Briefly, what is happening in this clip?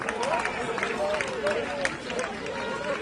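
Several men shouting and calling out to each other on an outdoor football pitch, their calls overlapping, with scattered short sharp knocks among them.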